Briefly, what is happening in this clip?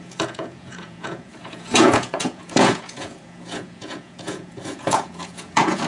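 Hand screwdriver turning screws out of a hard drive's metal casing: a run of small clicks and scraping as the bit works in the screw heads.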